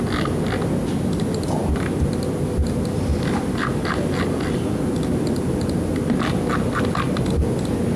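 Scattered light clicks and taps of a computer mouse being worked, over a steady low background hum.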